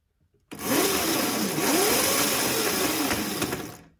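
Razor Pocket Mod electric scooter's motor and drive spinning the rear wheel on new batteries. It starts abruptly about a second in, whirs with a pitch that rises and falls as the throttle changes, and cuts off suddenly at the end. This shows the scooter runs again, so the old batteries were the fault.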